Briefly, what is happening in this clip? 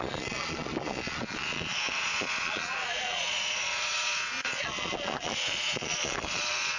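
Corded electric hair clippers running with a steady buzz during a buzz cut, with voices and laughter over it.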